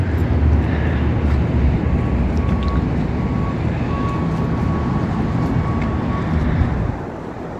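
Steady low rumble of city noise heard from a high rooftop, with a faint thin steady tone coming and going in the middle; the rumble drops away sharply about six and a half seconds in.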